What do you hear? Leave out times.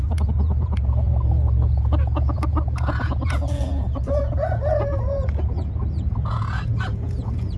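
Chickens clucking, with a rooster crowing a few times, over a steady low rumble.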